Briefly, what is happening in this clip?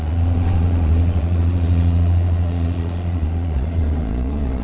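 Alexander Dennis Enviro 400 double-decker bus running with a low engine drone.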